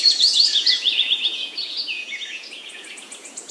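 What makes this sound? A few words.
birds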